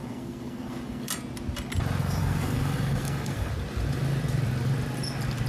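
A motor vehicle's engine running close by, a steady low hum that comes in about one and a half seconds in. Just before it there are a few light clicks.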